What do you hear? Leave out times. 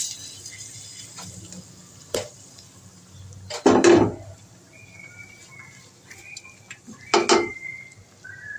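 Metal utensils knocking and clanking against an aluminium cooking pot as fried masala tadka is emptied from a pan into cooked black gram dal: a few separate knocks.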